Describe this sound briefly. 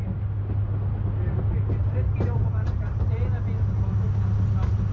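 Steady low rumble of a cog-railway carriage underway, with passengers' voices chattering over it.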